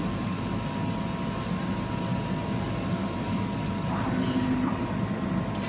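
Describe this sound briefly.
KASU laser cutter's gantry and laser head moving as it cuts printed fabric. Its drive motors whine in short tones that step and break off over and over as the head traces the cut paths, over a steady rush of air.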